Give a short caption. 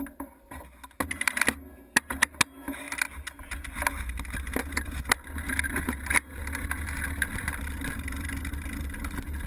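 Mountain bike riding down a leaf-covered dirt trail, heard from a camera on the moving bike.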